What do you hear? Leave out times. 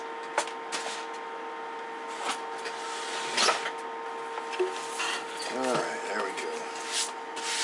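Handling noise on a workbench: a plastic bag rustling and a power cord being unwrapped, with scattered clicks and knocks. A steady tone sounds underneath throughout.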